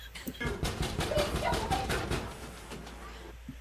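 A man's guttural growl of rage, about two seconds long, in the film's audio. A low steady hum runs under it.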